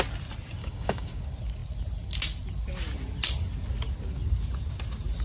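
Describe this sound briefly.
Wood fire crackling, with a few sharp irregular pops, over a steady high-pitched insect drone.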